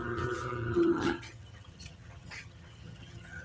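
A cow mooing once, a single steady call of about a second and a half that drops in pitch as it ends. Faint scratching of a ballpoint pen writing on paper follows.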